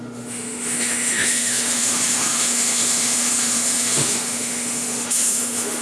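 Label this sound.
bathtub faucet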